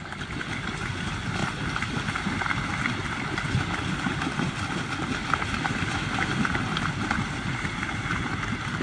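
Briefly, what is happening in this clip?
Water splashing and churning as a flock of American white pelicans feeds together on crappie, the birds dipping and thrashing at the surface.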